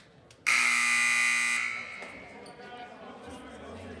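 Gym scoreboard buzzer sounding once, a loud harsh tone lasting about a second and echoing in the hall, signalling the end of a timeout.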